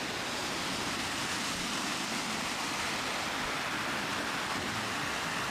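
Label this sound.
car splash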